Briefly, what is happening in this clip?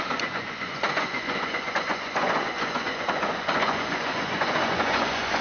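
A passing commuter train.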